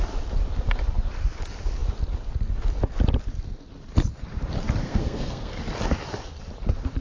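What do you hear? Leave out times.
Skis scraping and chattering over choppy, packed snow in a series of turns, with short knocks as they hit bumps and wind buffeting the microphone in a heavy rumble.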